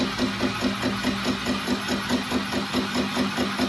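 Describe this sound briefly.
Homemade flywheel-and-crank linkage machine driven by a small electric motor, running steadily: a constant motor hum under a fast, even, rhythmic knocking from the swinging linkage arms and crank on each cycle.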